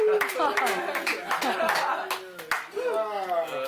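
A small audience clapping, with several voices calling out and talking over it. The clapping thins out about halfway through while the voices go on.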